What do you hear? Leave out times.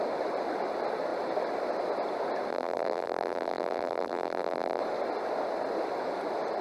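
River water rushing steadily over rocks and running through a metal gold sluice box set in the current.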